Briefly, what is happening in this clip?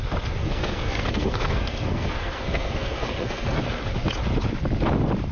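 Wind buffeting the microphone over a steady low rumble, with many small knocks and rattles from a mountain bike ridden over rough ground.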